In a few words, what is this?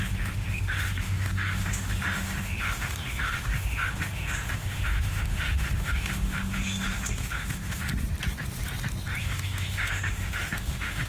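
dog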